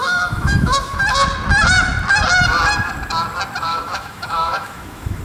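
Waterfowl calling: a rapid, overlapping series of short honking calls, densest in the first three seconds and thinning out before the end, over a low rumble.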